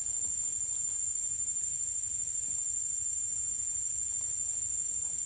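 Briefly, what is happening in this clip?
Steady, unbroken high-pitched insect drone that fills the forest, with a few faint rustles of footsteps in grass late on.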